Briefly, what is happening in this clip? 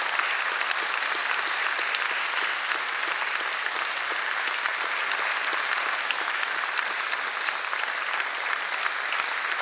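Audience applauding in an auditorium.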